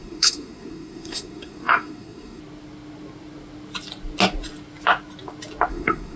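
A plastic toothpaste tube being squeezed, paste coming out onto slime: about half a dozen short, quiet clicks and pops at uneven gaps.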